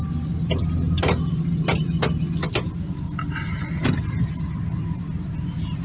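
A 2009 GMC Sierra 2500's 6.0-litre V8 idling steadily, heard from inside the cab, with a few sharp clicks over it.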